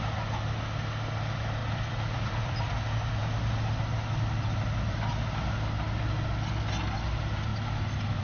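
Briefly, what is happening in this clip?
Crawler bulldozer's diesel engine running steadily.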